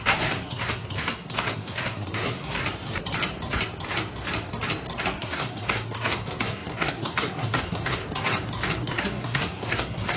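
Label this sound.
cooking utensils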